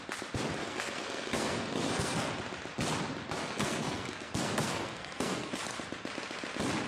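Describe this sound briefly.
Blank gunfire: long rapid bursts of machine-gun fire mixed with scattered single shots.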